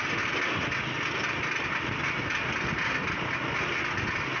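Motorcycle tricycle (motorcycle with sidecar) engine running while riding, with a steady rush of wind and road noise.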